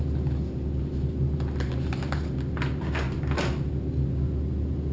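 A quick run of light clicks and crinkles, lasting about two seconds, from a plastic bag of ground almonds being handled and put down over aluminium foil, over a steady low hum.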